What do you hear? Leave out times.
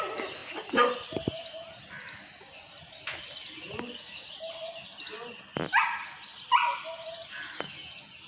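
Dogs in a scuffle, barking and yelping in short, irregular bursts.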